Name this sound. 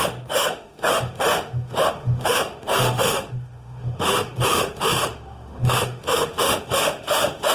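hand tool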